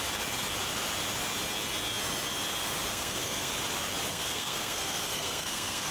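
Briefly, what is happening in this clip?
A DeWalt 4.5-inch angle grinder with a cutting wheel cuts through the weld holding a steel bumper to a vehicle frame. After a few faint handling sounds.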